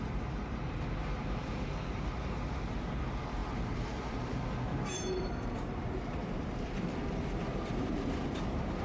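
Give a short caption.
Two vintage Victorian Railways diesel-electric locomotives, X class X31 and T class T378, running as they draw a passenger train closer, the engine noise growing louder.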